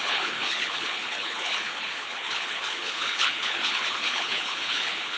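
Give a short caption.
Heavy rain mixed with hail pelting the ground, a dense steady hiss with scattered small ticks.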